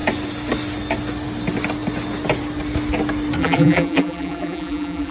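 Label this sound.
ratchet wrench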